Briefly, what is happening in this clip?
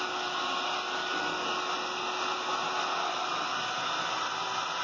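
Handheld electric belt sander running steadily as it sands the trimmed edge of a clear plastic Waiex aircraft canopy.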